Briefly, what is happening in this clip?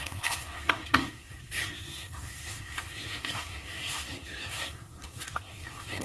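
Water dripping and trickling off a cast net and its wet rope as the net is hauled in by hand through a shallow pond, with small splashes and drips throughout.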